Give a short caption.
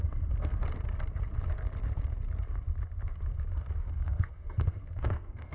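Wind buffeting the microphone of a handlebar-mounted camera on a Cube Stereo mountain bike descending a dirt trail at speed, over tyre noise and scattered knocks and rattles from the bike on bumps.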